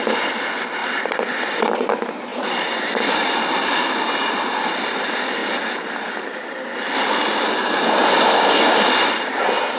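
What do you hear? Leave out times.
Wind rushing over the microphone of a camera carried in paraglider flight.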